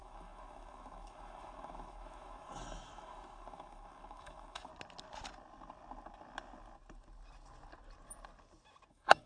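Fatbike rolling across dry grass, its fat tyres making a steady rolling noise with scattered light clicks, which dies away about six and a half seconds in as the bike slows to a stop. A single sharp knock near the end is the loudest sound.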